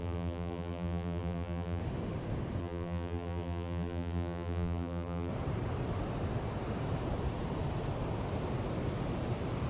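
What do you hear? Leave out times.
Water rushing over a canal spillway, a steady, even roar that holds unchanged throughout.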